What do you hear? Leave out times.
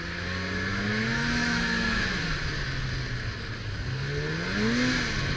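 Snowmobile engine revving up and easing off as it is ridden.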